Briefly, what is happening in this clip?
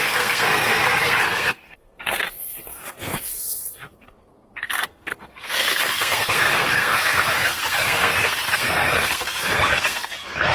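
Cordless drill driver turning a 130 mm ice auger, its motor and the auger's grinding cut through thick lake ice.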